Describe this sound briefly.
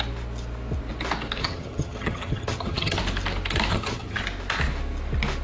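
Typing on a computer keyboard: a run of irregular key clicks as a short sentence is typed, over a low steady hum.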